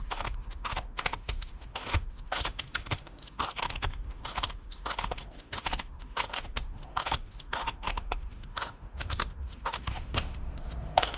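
Plastic keycaps being pulled off a Corsair K95 RGB Platinum mechanical keyboard with a keycap puller: a run of irregular sharp plastic clicks and clacks, about three or four a second, as the caps pop off their switches.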